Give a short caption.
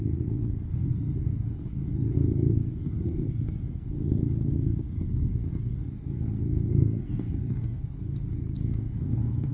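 Tuxedo cat purring loudly and continuously.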